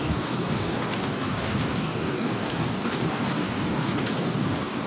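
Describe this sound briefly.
Steady rushing noise of wind and flowing river water, with a few faint clicks now and then.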